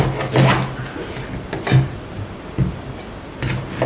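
Chef's knife slicing through ripe pears and knocking down onto a wooden cutting board. There are about five separate cuts, the loudest at the start and about half a second in.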